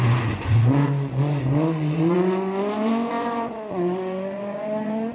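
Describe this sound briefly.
Rally cars, among them Volvo 240s, accelerating hard past at full throttle, engine pitch climbing and dropping again and again with each gear change and lift. Several cars follow one another, with abrupt breaks between them.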